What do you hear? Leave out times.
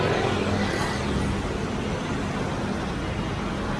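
Street traffic: a steady rumble of engines.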